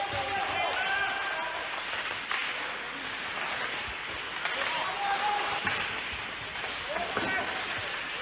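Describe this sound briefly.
Ice hockey play in an empty arena: skates scraping the ice and sharp knocks of sticks and puck, with short voices calling out now and then.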